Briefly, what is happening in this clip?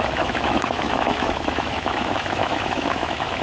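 Two whole chickens frying in hot oil in a wok, the oil sizzling and crackling steadily with many small pops.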